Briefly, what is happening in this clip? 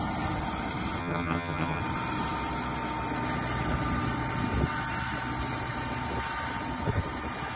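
Tractor diesel engine running steadily under load while it drives a rear-mounted rotary mulcher that chops dry crop residue (sugarcane trash) in the field.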